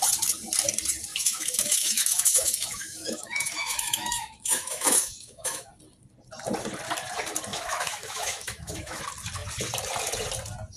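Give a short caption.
Tap water running into a stainless steel sink and splashing over dishes being rinsed.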